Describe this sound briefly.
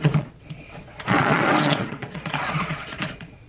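Stick blender running in cold-process soap batter.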